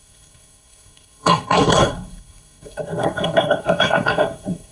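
Rusty steel saw frame set down on a wooden board table with three quick knocks, then a longer run of small clattering and scraping as it is shifted about on the boards.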